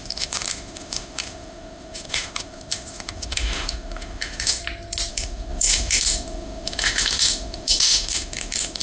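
Cardboard and paper packaging being handled: scattered clicks, taps and rustles of small card boxes and wrapping, louder and busier about two-thirds of the way through and again near the end. A faint steady hum underneath.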